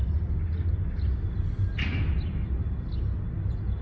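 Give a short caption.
Outdoor ambience.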